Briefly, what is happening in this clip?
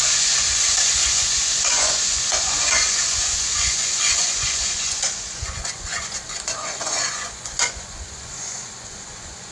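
Onion-and-spice masala frying in oil in a metal kadhai, sizzling with a splash of added water, while a metal slotted spatula stirs it and scrapes and clicks against the pan.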